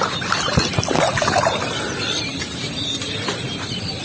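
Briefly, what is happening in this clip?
Handling sounds of a bamboo fish trap being worked in shallow paddy water.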